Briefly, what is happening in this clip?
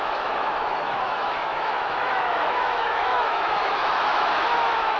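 Large stadium crowd at a rugby test match cheering and shouting, a continuous roar of many voices, heard through an old radio-broadcast recording.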